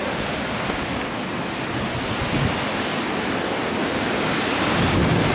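Strong wind blowing across the camcorder's microphone: a steady rushing with a stronger gust about five seconds in.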